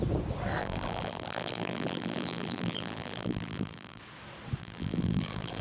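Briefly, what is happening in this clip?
Wind rumbling on the microphone outdoors.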